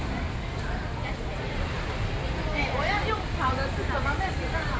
New Taipei City, Taiwan - Traditional markets